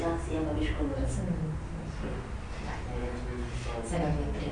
Maribor, Kibla - a silent place under the roof
Maribor, Slovenia, 18 November 2011, ~14:00